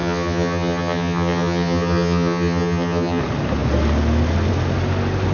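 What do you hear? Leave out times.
A vehicle driving along a city street.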